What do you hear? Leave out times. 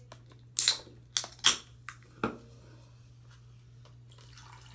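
An aluminium soda can opened.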